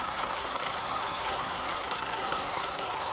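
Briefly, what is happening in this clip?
City bus engine running steadily, a constant low drone with an even rumble.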